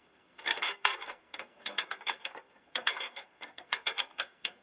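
Ratchet wrench clicking in quick bursts, several runs of rapid clicks with short pauses, as a bolt on the go-kart's pedal bracket is turned.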